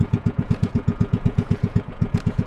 Sound effects > Vehicles
250814 174347 PH Bangka
Bangka (take 1). In the Philippines, Bangka is a small outrigger boat used by people for fishing Here, I’m travelling in one of these small boats with a young cute girl (7 years old) who’s sitting in front of me and laughing some times when the waves splash on the boat, while her father is driving on my back. Please note that I pointed the recorder to the right outrigger of the bangka, so that one can hear the water on it, while the little girl on the front faces to the left microphone, and her father and the motor of the boat face to the right mic. At #1:04, one can hear a bigger boat passing by near us. Recorded in August 2025 with a Zoom H5studio (built-in XY microphones). Fade in/out applied in Audacity.
engine, field-recording, fun, girl, motor, Philippines, sea, soundscape, Tingloy, voice